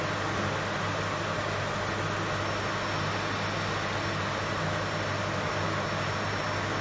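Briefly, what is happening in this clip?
AM class electric multiple unit's onboard equipment running, heard inside the passenger car as a steady low hum with an even whirring noise while the train powers up for service.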